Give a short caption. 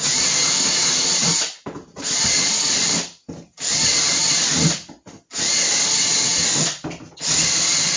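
Cordless drill boring a row of holes into the top plywood layer of a camper floor.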